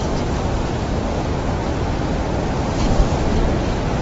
Tempelhofer Feld, Berlin, Deutschland - wind in grassland
a cold wind from south-west in dry gras and a group of poplar trees
(PCM D50)
Berlin, Germany, 27 December 2013, 13:30